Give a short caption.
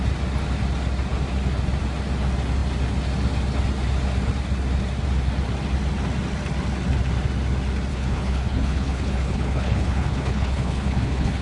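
1931 Ford truck's four-cylinder engine running steadily at road speed, with heavy wind and road noise.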